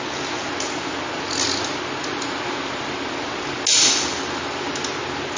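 A single sharp metallic clink about four seconds in, followed by a high ringing tone that fades after about a second, over a steady low hum. A soft brief rustle comes shortly before.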